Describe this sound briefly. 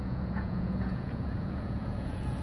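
A fire engine's diesel engine running low and steady as it reverses into the firehouse, mixed with city traffic.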